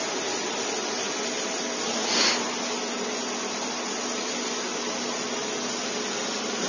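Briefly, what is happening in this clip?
Steady hiss of air from industrial machinery.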